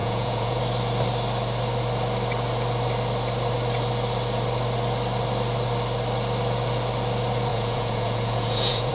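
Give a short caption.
Steady hum of a running electric motor, such as the fan of a hobby spray booth or an airbrush compressor, with an even whirring hiss over it.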